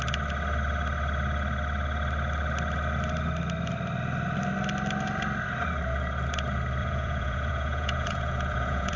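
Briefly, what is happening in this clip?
Motorcycle engine running under way, with steady wind and road noise.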